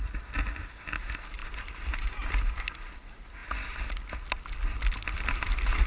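Ski bike's short skis sliding through deep powder snow, hissing with scattered knocks and scrapes, over a low wind rumble on the helmet-mounted camera's microphone.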